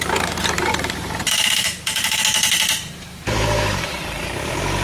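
Boat trailer's hand-cranked winch ratcheting: a fast run of loud clicks, about a dozen a second, lasting about a second and a half. After a short pause a car engine comes in suddenly, running with a low steady hum.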